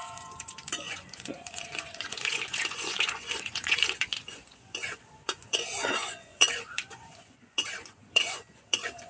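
Nigella seeds and dried red chillies sizzling as they hit hot mustard oil in a metal kadai. A steel plate clangs and rings against the pan as they are tipped in, then a metal spatula scrapes and taps the pan while stirring.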